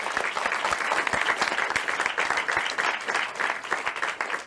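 Applause: many hands clapping steadily, thinning out near the end.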